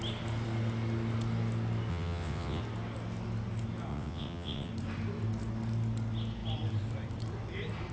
金峰鄉介達國小, Taitung County - playground
Bird sound, playground, Elementary school student, Physical education class, Dog barking, Water droplets, Small aircraft in the distance
Zoom H2n MS+XY